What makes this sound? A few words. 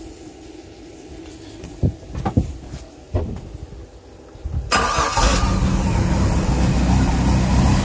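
boat engine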